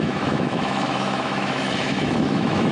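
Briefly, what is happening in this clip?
Allis-Chalmers ED40 tractor's four-cylinder diesel engine running steadily as it pulls a Lely Cock Pheasant hay turner through cut hay, growing louder as it comes closer.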